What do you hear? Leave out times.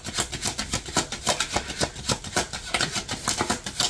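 A deck of tarot cards being shuffled by hand.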